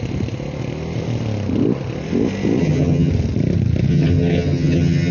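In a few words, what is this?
motorcycle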